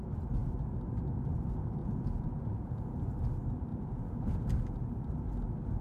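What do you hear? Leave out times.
Car cabin road noise while driving at town speed: a steady low rumble of tyres and engine, with a few brief clicks along the way.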